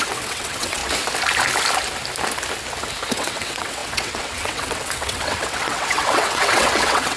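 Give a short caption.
Wet clothes being rinsed by hand in stream water.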